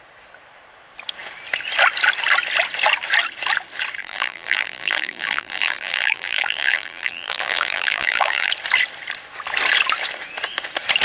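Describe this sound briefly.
Young northern goshawk bathing in a shallow pool, splashing and flapping its wings in the water.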